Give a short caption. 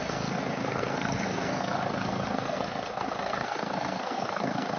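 Kubota B2441 compact tractor's three-cylinder diesel engine running a PTO-driven chaff cutter that is chopping dry stalks.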